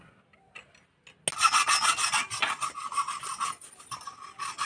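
Hand threading of a steel pipe with a die stock: harsh metal-on-metal rasping and grinding as the die cuts the thread, starting suddenly about one and a half seconds in after a few faint clicks.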